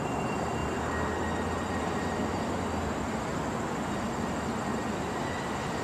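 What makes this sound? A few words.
diesel locomotive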